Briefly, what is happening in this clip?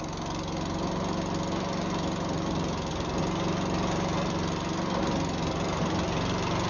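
Hyundai HYM430SPER self-propelled roller mower's 139cc petrol engine running steadily after an electric start, blade turning.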